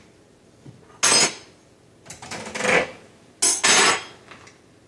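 Three short clattering knocks and scrapes of a jerky gun, butter knife and plastic dehydrator tray being handled, the last the loudest.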